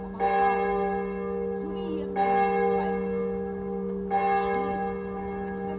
Listening to the midday bells as conversations and all else goes by.